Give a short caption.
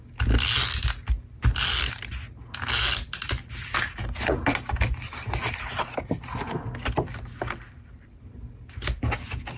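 Paper crafting at a table: cardstock and patterned paper being handled, slid and pressed down, with short rasping strokes of a tape runner laying adhesive. The sounds come in irregular bursts.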